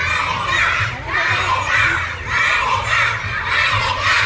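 A large crowd of children shouting and cheering together in high-pitched bursts that come again and again, about two a second.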